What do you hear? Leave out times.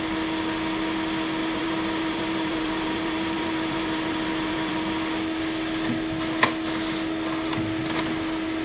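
Epson CW-6000A label printer powering up, its cooling fans running with a steady hum and noisy rush. A few sharp clicks break through.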